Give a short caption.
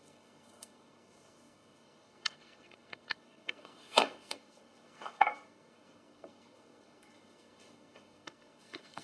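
A glass mug being handled and set down on a granite countertop and onto a coffee maker's drip tray: scattered knocks and clinks.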